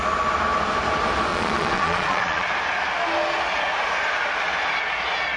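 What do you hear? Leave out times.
EP-09 electric locomotive and its intercity coaches passing at about 160 km/h: a loud, steady rush of wheels on rail and air.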